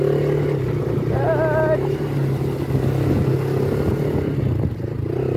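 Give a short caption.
Motorcycle engine running steadily under way on a loose gravel track.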